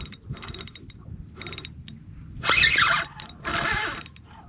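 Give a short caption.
Spinning reel's drag clicking in about six short bursts of rapid ratcheting as a big redfish pulls line against it, with the reel being cranked between the runs.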